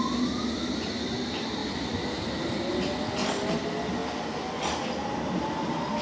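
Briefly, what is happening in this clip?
London Underground S Stock train accelerating out of the platform, its traction motor whine rising steadily in pitch over a rumble of wheels, with a few clicks of wheels over rail joints.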